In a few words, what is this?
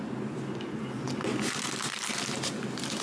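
paper packaging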